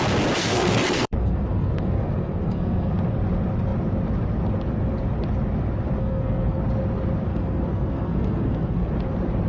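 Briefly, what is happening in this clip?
Steady engine and road drone heard inside a truck cab at highway speed, with a faint steady hum.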